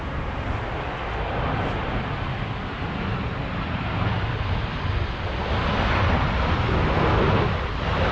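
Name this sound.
wind and airliner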